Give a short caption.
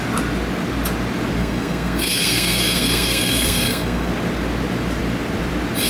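Scattered clicks of hand tools on metal under the hood.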